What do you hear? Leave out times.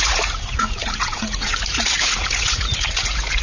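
Hands sloshing and splashing in shallow muddy water while groping for fish, a run of irregular small splashes and trickles.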